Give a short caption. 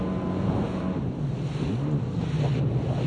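Jet ski engine running under way.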